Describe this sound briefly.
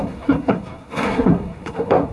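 Wooden knocks, thumps and rattles of a wire-mesh goat-pen door being handled and opened.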